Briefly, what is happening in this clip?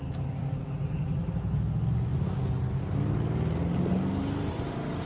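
An old pickup truck's engine running as the truck pulls away.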